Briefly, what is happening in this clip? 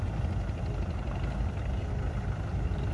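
Kubota M6040SU tractor's diesel engine running steadily as the tractor, on large cage wheels, sits bogged in mud.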